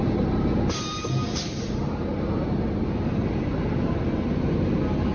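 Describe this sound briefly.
Scaffolding prop welding machine at work.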